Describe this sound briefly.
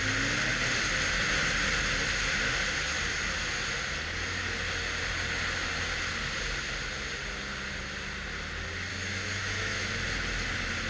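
Stock Arctic Cat XF 1100 Turbo snowmobile's turbocharged three-cylinder four-stroke engine running at trail speed.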